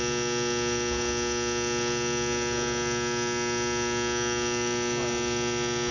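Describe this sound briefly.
Induction bearing heater humming steadily, a loud electrical hum of several stacked steady tones, while it heats a bearing to about 250 degrees so that it will slide onto the shaft.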